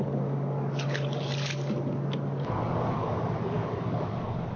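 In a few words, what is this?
trolling motor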